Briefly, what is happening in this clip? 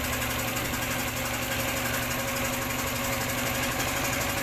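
A boat's engine running steadily as the boat moves across the lake.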